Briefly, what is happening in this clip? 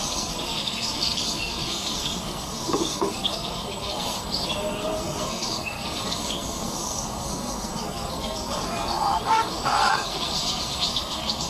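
Many small birds chirping continuously in the background, with a faint steady high tone under them.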